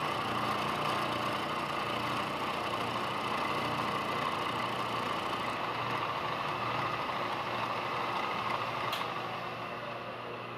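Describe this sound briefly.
Milling machine running.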